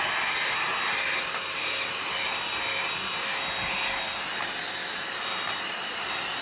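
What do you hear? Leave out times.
Cordless stick vacuum cleaner running steadily with a constant hum as it sucks cat hair off a foam floor mat.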